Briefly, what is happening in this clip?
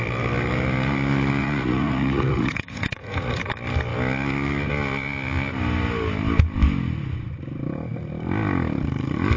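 Honda XR 250 Tornado's single-cylinder four-stroke engine under hard riding, its pitch rising and falling over and over as the throttle opens and closes through the gears.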